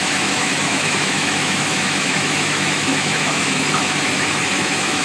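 Steady hiss of a saltwater aquarium's water circulation, with the pump and filter running and a faint low hum underneath.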